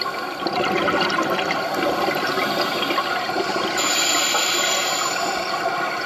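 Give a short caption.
Scuba divers' exhaled air bubbles rushing and gurgling underwater.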